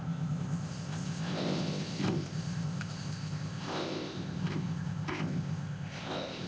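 Steady low electrical hum from a powered-on UN1-25 resistance butt welder, with clanks and scrapes several times as a mild-steel rod is set into its clamps.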